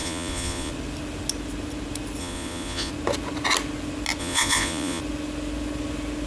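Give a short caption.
Small clicks and taps of circuit boards and brass standoffs being handled and fitted together.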